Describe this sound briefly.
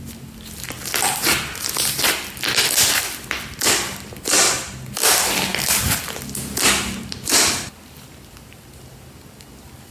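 Glossy slime with small foam beads being pressed and squeezed by hand, giving repeated sticky crackles and sharp pops in clusters.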